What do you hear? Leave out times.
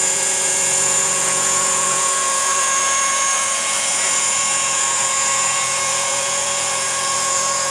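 Electric EXI 450 SE RC helicopter (a T-Rex 450 clone) in flight: a steady high-pitched whine from its brushless motor and gears over the rotor noise.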